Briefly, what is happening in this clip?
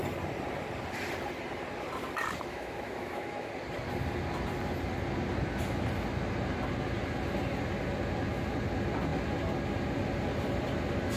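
Hopper railcar being pushed slowly along the rails by an axle indexer railcar mover.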